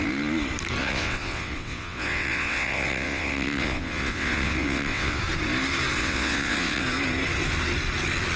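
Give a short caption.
Honda CRF450 four-stroke single-cylinder motocross engine, revving hard and dropping back again and again as the rider accelerates, shifts and shuts off through the corners. Wind rushes over the helmet-mounted microphone.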